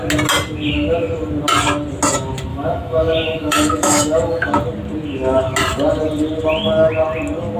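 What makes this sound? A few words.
spoon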